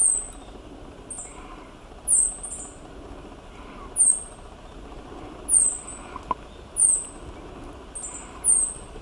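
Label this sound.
meadow bunting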